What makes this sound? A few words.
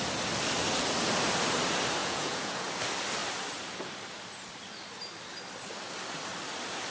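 ocean waves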